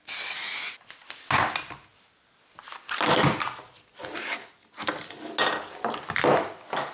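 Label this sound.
drill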